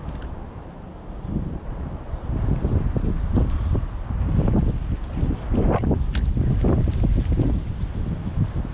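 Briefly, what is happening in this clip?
Gusty wind buffeting the microphone.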